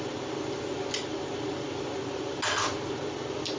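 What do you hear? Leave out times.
Metal kitchen tongs clinking against a frying pan and dishes: a handful of sharp knocks.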